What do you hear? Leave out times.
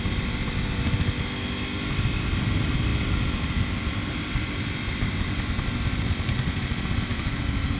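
A vehicle's engine running under way over a heavy rumble of road noise, its pitch drifting gently up and down as the speed changes.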